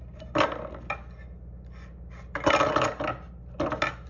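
A faucet deck plate with a plastic rim being picked up, turned and slid across a wooden surface: a short scrape about half a second in, a longer stretch of rubbing a little past the middle, and another short scrape near the end, over a steady low hum.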